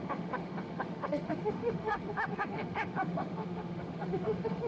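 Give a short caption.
Amazon parrot chattering in a quick string of short chirps and talk-like sounds, over the steady low hum of a car on the road.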